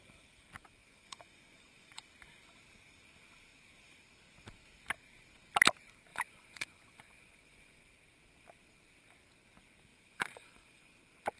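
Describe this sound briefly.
Water slapping and splashing close to a camera at the water's surface.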